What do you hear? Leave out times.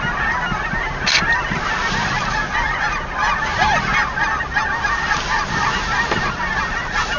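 A large flock of birds calling continuously, many overlapping calls merging into a steady chatter.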